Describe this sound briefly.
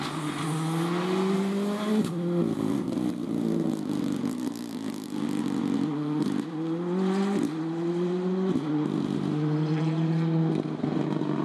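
Rally car engines at full effort as two cars pass one after the other, each engine rising in pitch and dropping sharply again and again through quick gear changes.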